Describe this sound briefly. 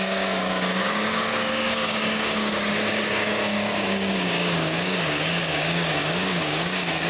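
Turbocharged diesel engine of an International Harvester pulling tractor running hard under load as it drags the sled.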